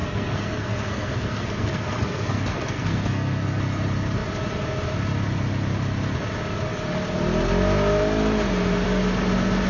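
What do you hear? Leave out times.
Off-road buggy engine running as it drives, its pitch shifting up and down in steps.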